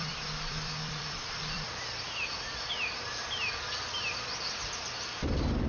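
Steady high-pitched insect buzzing in open country, with four short falling bird chirps in the middle. About five seconds in it cuts to a louder low rumble.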